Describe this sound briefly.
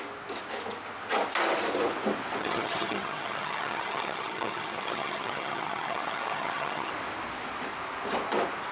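Thin cedar strips knocking and rubbing against each other as a strip is pressed and slid into place on a strip-built canoe hull: a few sharp wooden clicks over steady scraping.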